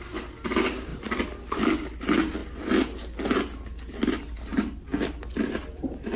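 A person chewing a crunchy fortune cookie: a steady run of crisp crunches, two or three a second.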